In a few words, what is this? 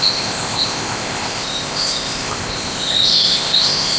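songbird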